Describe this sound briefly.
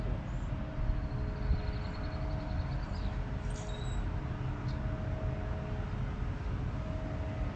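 Outdoor ambience: a steady low rumble with a faint steady hum under it, and a short high trill and a few brief chirps over it.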